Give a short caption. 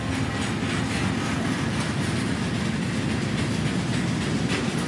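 Freight train led by BNSF diesel locomotives approaching and passing, with the engine rumble growing louder.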